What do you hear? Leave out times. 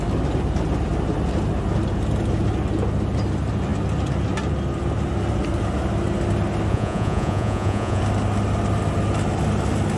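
John Deere tractor engine running under load while the trailed onion harvester's rod-chain elevator clatters, rattling the lifted onions and soil as they are carried up the web.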